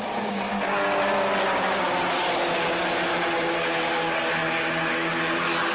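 Several Citroën AX Sport race cars' small four-cylinder engines running hard at high revs as the pack races past, several engine notes sounding at once and holding fairly steady.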